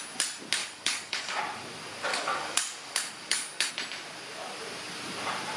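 Hand hammer striking an axe head on an anvil: quick sharp metal blows about two or three a second, in two runs with a pause of about a second between them, then fewer blows near the end.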